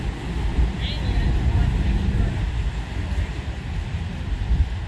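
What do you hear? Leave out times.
Freight train of autorack cars rolling past: a steady low rumble of wheels on rail.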